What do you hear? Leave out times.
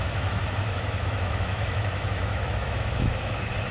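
A small log-boom tugboat's diesel engine running steadily.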